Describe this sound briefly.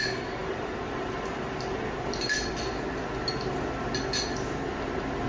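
A few clinks and knocks of kitchen containers and utensils being handled.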